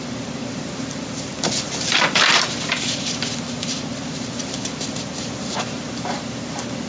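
A paper sewing pattern and pinned cotton fabric being turned and slid across a cutting mat: a short rustling burst about one and a half seconds in, then a few faint taps of handling, over a low steady hum.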